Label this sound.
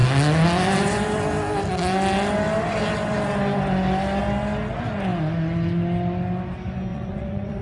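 race car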